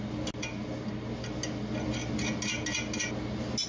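Light metallic clicks and clinks of steel nuts being handled and threaded by hand onto a steel cylinder stud, scattered and more frequent in the second half, over a steady low hum.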